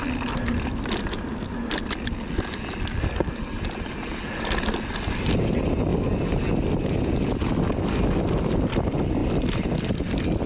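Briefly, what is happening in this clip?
Wind rushing over the camera microphone as a mountain bike rolls down a rough dirt trail, with constant knocks and rattles from the bike over bumps.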